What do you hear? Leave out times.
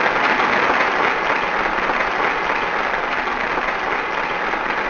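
A large audience applauding steadily, easing off slightly as it goes on.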